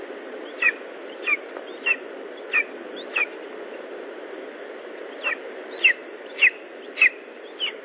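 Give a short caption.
Lesser spotted eagle chick calling.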